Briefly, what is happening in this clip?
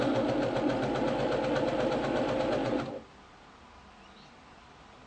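Brother PQ1500SL straight-stitch sewing machine running, its needle stitching through fabric in a fast, even rhythm over a steady motor hum.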